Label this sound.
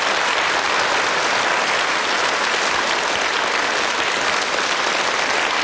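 audience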